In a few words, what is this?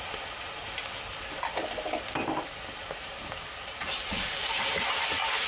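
frying food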